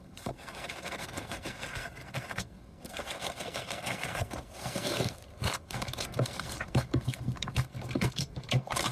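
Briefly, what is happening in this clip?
Hands kneading and squeezing slime: a dense run of sticky pops and crackles as air pockets burst.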